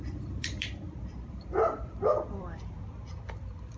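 A dog-training clicker clicking once, a quick double click of press and release, about half a second in. About a second later come two short pitched vocal sounds.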